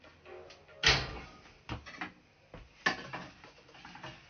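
Metal oven tray pulled out of an electric oven and set down on the cooker top, with the oven door shut: three sharp knocks and clanks, the loudest about a second in.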